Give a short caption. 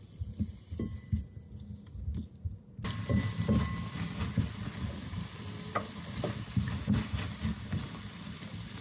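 Pieces of beef sizzling as they fry in a frying pan, with clinks as the pieces are turned.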